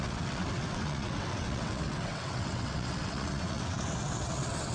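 A steady low rumble with a faint hiss over it, unbroken by any radio transmission.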